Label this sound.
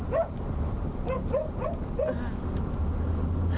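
dog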